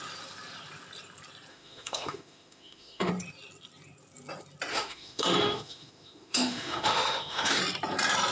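Water poured into a karahi trails off. Then a metal spatula clinks against the pan several times, loudest about five and a half seconds in, and scrapes for the last two seconds as it stirs the spice paste and water.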